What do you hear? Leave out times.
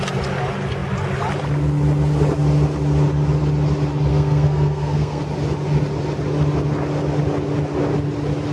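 Motorboat engine running steadily at speed, with wind buffeting the microphone and water rushing past the hull.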